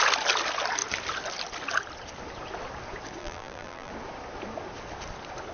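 Water splashing as a small animal dives into an open pool among ice. Lapping and a few small splashes follow over the steady trickle of running water.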